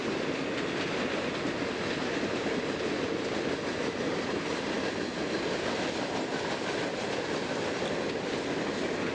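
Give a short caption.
A CSX coke train's string of freight cars rolling past at steady speed: continuous noise of steel wheels running on the rails, even in level throughout.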